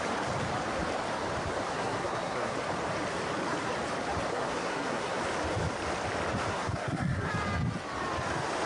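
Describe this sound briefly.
Woodland stream rushing steadily over stones and small cascades.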